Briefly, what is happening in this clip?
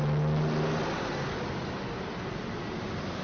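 Street traffic with motor vehicles passing close by.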